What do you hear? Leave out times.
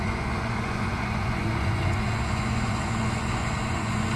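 Self-propelled UES forage harvester with its K-G-6 harvesting unit and an MTZ-1221 tractor working side by side, a steady drone of diesel engines and the chopper running under load while haylage is blown into the trailer.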